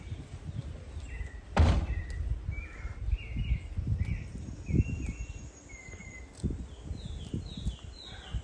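A car door slams shut once about one and a half seconds in, with softer knocks and rustling after it. Birds call throughout, with a run of quick falling chirps near the end.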